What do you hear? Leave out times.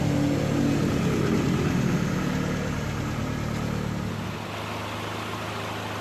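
2000 Mitsubishi Lancer's engine idling with the AC switched on, ready for the refrigerant recharge.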